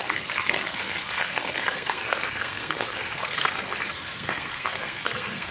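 Floodwater of the swollen Basantar river rushing and churning past the concrete piers of a check dam, a steady, even rushing sound.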